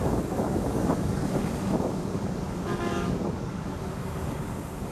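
Traffic on a flooded, wet road: truck and motorbike engines running, with tyres hissing through water. A vehicle horn toots briefly about three seconds in.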